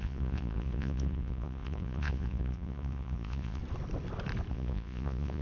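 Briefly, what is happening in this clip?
Wind buffeting the microphone of a camera on a moving bicycle's handlebars, a steady low rumble dotted with scattered small clicks.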